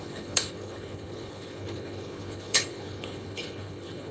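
A few light clinks of a stainless-steel ladle against steel serving vessels, three short sharp taps with the loudest near the three-second mark, over a faint steady hum.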